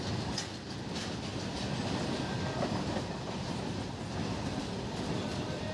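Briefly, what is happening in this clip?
A goods train's covered freight wagons rolling past close on the next track: a loud, steady rumble with the clickety-clack of wheels over rail joints.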